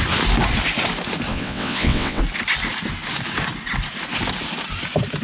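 Collapsible car sunshade being handled: its fabric and aluminium-foil sheet rustling and crinkling as it is opened out and pressed against the windshield, with scattered light knocks and a sharper tap near the end.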